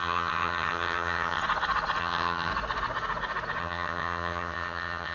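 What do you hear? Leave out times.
HO scale model freight train rolling along the track.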